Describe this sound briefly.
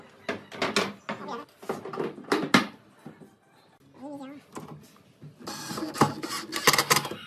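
Cordless drill/driver running in several short bursts to drive screws into a wooden cabinet, with knocks and clicks of wood and hardware being handled between the bursts.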